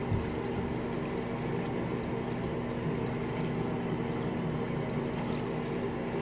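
A steady rushing noise with a low hum underneath, unchanging throughout.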